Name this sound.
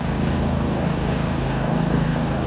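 brush mower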